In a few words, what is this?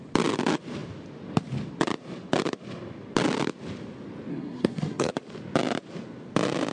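fireworks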